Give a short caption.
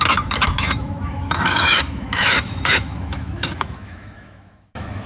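Ground crumbs being scraped out of the open barrel of a hand-fed meat grinder with a spoon and a stick.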